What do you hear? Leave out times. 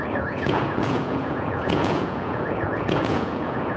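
Fireworks salute: aerial shells bursting in many rapid, overlapping bangs.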